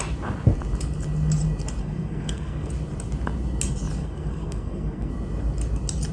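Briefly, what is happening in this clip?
Metal double-pointed knitting needles clicking against each other at irregular intervals as stitches are worked.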